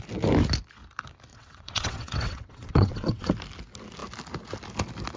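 Clear plastic bag crinkling as a hand rummages in it for loose brass rifle cartridges, with the cartridges clicking against each other. The sharpest click comes about two and a half seconds in.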